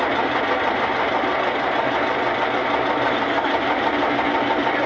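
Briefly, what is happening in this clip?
Motor boat's engine running steadily under way, a fast even mechanical rattle.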